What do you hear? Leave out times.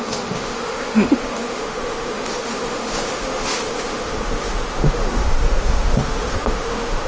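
Honeybees buzzing in a steady drone around an opened hive, with scattered knocks and taps as frames are lifted and brushed against the hive box.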